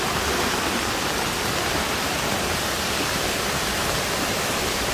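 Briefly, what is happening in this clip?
Steady hiss of heavy rain mixed with the rush of muddy floodwater in a normally dry creek bed swollen into a torrent.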